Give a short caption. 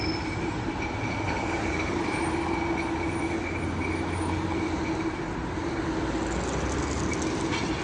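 LVS-86K tram running on its rails with a steady rumble.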